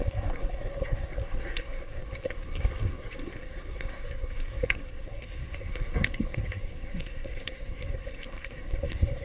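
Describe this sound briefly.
Muffled underwater sound picked up by an action camera in its waterproof housing as a freediver swims down: low rumbling water movement with scattered faint clicks and a faint steady hum.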